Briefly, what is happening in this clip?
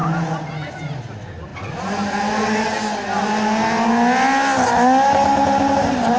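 Rally car engine revving hard as it accelerates toward and past.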